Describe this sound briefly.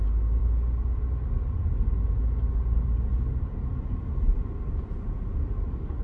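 Jet airliner engines heard across the airfield.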